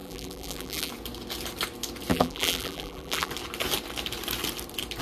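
Sealed foil-wrapped baseball card packs crinkling and rustling as they are handled and shuffled in the hands, with irregular small clicks.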